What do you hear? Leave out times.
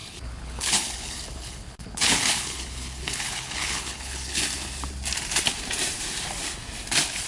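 Shallow water sloshing and splashing as people wade and jab long sticks into waterside brush.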